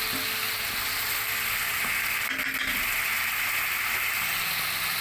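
Onion, garlic, lemongrass, mushrooms and tomatoes sizzling steadily in hot olive oil in a pan, with three quick clicks about two seconds in.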